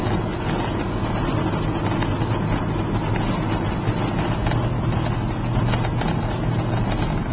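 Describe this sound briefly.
Steady car-interior road noise while driving: engine and tyre rumble heard from inside the cabin.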